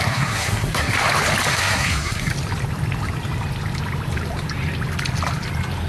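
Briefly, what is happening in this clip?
River water splashing and lapping.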